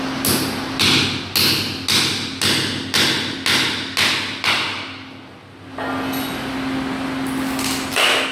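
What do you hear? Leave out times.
Claw hammer striking a steel chisel to cut old solid-wood parquet strips out of a floor. The blows come in quick runs with pauses between, over a steady low hum.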